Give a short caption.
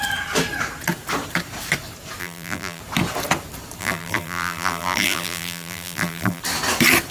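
Metal spoon clinking and scraping against a bowl while mixing raw egg, minced pork and onion, with sharp taps throughout.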